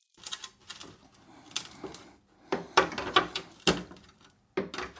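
Irregular metallic clicks, knocks and short scrapes from a metal ski rail cover being worked loose from underneath a Tesla battery pack, its screws already out.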